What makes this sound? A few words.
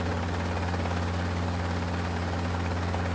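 helicopter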